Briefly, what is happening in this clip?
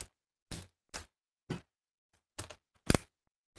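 Irregular sharp clicks and cracks of a plastic laptop being pried apart by hand, its clips snapping loose.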